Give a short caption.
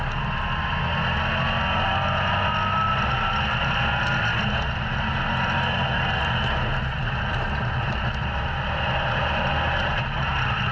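Onboard sound of a dirt-track race car's engine running hard under a heavy, steady low rumble, its note climbing in pitch as it accelerates.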